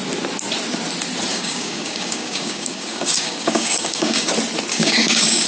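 Plastic basket-weaving wire being handled and pulled through knots by hand: faint rustling at first, then a run of crisp clicks and short squeaks from about three and a half seconds in, busiest near the end.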